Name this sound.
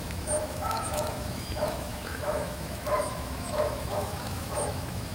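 marmoset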